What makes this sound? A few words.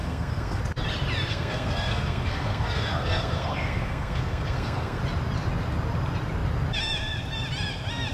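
animal call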